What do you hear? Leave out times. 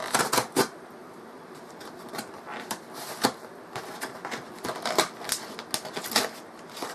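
Cardboard mailer box being torn open by hand along its tear strip: irregular crackling rips and clicks.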